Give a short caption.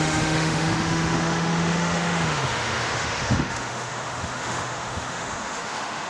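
Passing road traffic.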